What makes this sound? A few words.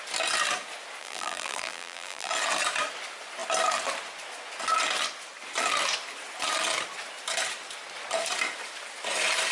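pot stirring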